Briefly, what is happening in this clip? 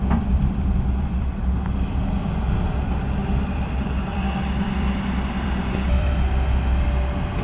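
Hyundai crawler excavator's diesel engine running steadily while it digs. Several sharp knocks from the bucket and arm come through.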